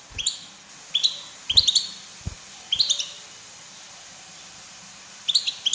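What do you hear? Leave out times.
European goldfinch calling.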